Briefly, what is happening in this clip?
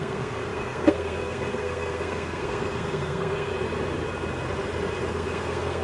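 Bell 412 helicopter running on the ground with its main rotor turning: a steady high turbine whine over a constant rushing drone from the twin turboshaft engines and rotor.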